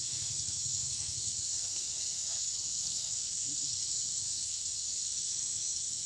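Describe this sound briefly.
Steady high-pitched drone of forest insects.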